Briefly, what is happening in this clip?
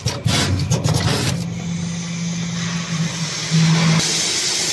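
Vertical powder packing machine running through its bagging cycle.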